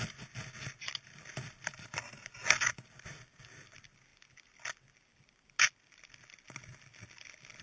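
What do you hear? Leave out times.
Hiss and swish of a rider sliding and turning through deep powder snow, in uneven surges with low rumbling on the camera microphone.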